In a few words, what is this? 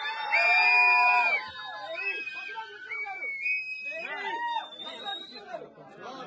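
crowd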